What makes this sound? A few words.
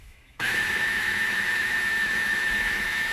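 food chopper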